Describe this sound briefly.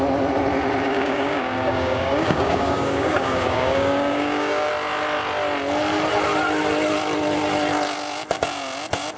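Toyota Land Cruiser GX engine revving hard as the SUV drifts and spins its tyres.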